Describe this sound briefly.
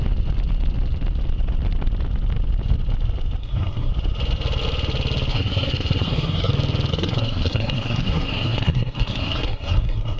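Classic motorcycle's engine running on the move, a steady rumble.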